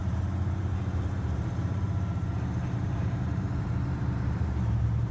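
MAN KAT A1 6x6 army truck's diesel engine running steadily as the truck cruises along a road, a deep even drone.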